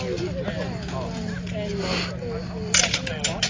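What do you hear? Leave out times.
Onlookers chattering in the background.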